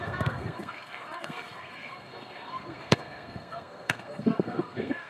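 Scattered voices of players and spectators calling across a soccer field, with two sharp knocks about a second apart midway through.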